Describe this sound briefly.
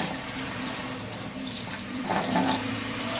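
Tap water running into a stainless steel sink while raw chicken pieces are rinsed under it by hand, with splashes and a few sharp knocks.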